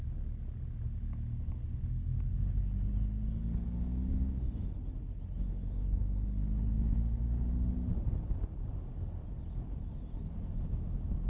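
Motorcycle engine running under way over a low wind rumble. Twice its note rises for a few seconds and then breaks off as the bike accelerates.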